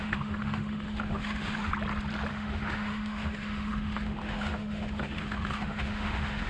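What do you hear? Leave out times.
Water rushing and splashing along the hull of a fishing kayak moving at speed, about 4.7 mph.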